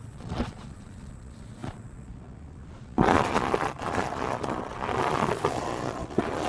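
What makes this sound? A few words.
ice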